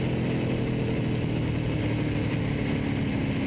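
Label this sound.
race car engine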